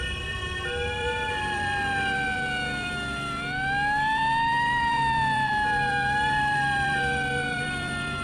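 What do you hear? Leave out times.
Ambulance siren wailing, rising and falling slowly in pitch.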